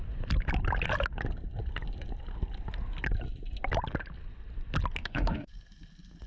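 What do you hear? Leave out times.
Water sloshing and gurgling around a spearfisher's action camera, broken by many sharp clicks and knocks.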